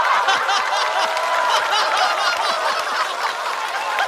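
Studio audience laughing loudly, many voices at once, in a steady wave of laughter after a punchline.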